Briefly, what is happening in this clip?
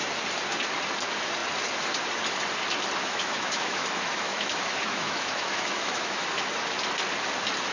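Steady autumn rain falling, an even hiss with scattered sharp ticks of single drops striking nearby surfaces.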